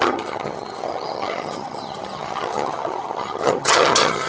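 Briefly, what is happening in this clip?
Hand tools clinking and knocking against the steel bumper and its mounting while a bumper carriage bolt is worked loose.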